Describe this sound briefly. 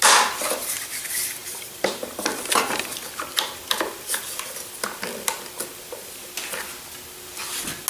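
Quick-Grip one-handed bar clamps being handled and tightened on a small wooden canoe on a workbench: scattered clicks, knocks and rattles.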